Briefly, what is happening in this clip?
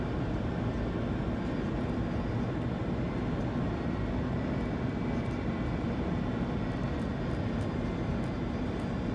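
Airliner cabin noise during the landing descent: the steady rush of engines and airflow heard from inside the passenger cabin, with a faint high whine over it.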